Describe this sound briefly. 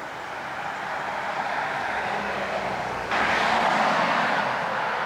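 A passing road vehicle.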